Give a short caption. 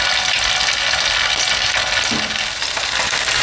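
Cubes of bánh chưng (sticky rice cake) frying in hot oil in a frying pan: a steady sizzle with many small crackles as more cubes are lowered in one by one with chopsticks.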